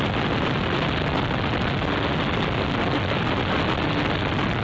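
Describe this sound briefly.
Offshore racing catamaran's engines running at speed, a loud, unbroken drone with a steady, slightly wavering tone, mixed with the rush of wind and water past the boat.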